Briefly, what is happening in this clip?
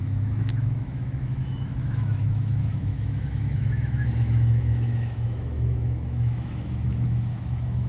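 Steady low drone of an approaching GE ES44AH diesel locomotive's engine.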